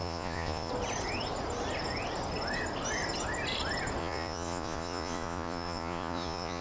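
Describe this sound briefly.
Outdoor nature ambience: a steady background hush with small birds chirping in short, quick repeated calls throughout, over a thin, steady, high insect trill.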